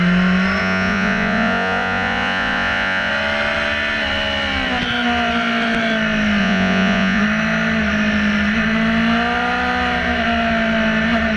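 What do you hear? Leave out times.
Sport motorcycle's engine running under load, its pitch rising and falling with the throttle through a series of bends, with two sudden breaks in pitch at gear changes. A steady rush of wind and road noise runs underneath.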